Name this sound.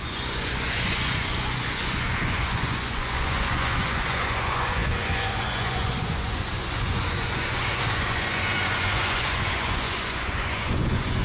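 jet engine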